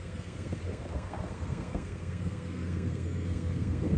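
Zoomlion FH100E rice combine harvester's engine running steadily as it cuts rice, a low hum, with wind rumbling on the microphone.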